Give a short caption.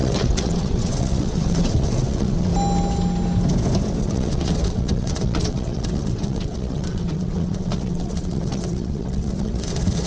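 Tsunami floodwater churning and rushing around a car pinned inside a flooded barn, heard through the car's dashcam, with many small knocks of debris and a steady low hum underneath.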